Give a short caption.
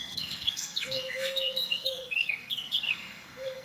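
Songbirds chirping and twittering in a birdsong recording.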